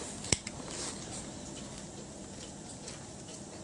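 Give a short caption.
Small scissors snipping as they trim a rubber sole patch to shape: quiet, scattered ticks of the blades.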